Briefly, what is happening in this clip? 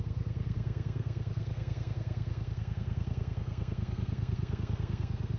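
Polaris Sportsman ATV engine revving.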